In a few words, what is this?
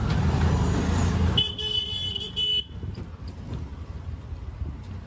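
vehicle horn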